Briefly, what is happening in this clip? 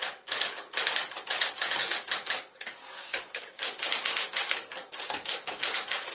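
Early Smith-Corona Coronet electric typewriter being typed on: a fast, steady clatter of keystrokes.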